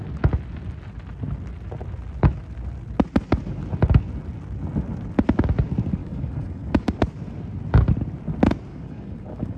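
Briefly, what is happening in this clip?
Aerial fireworks going off in irregular succession: many sharp bangs, some in quick clusters, over a continuous low rumble.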